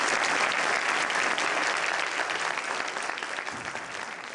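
Lecture audience applauding, dense clapping that fades gradually away toward the end.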